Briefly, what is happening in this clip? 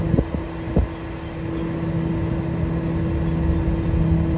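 Curbtender mini rear-loader garbage truck idling while its pendulum packer cycles: a steady engine and hydraulic hum with occasional metal clanks.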